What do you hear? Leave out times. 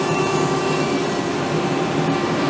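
Router motor running steadily under load, a high whine whose pitch dips and rises slightly as the cut loads and eases.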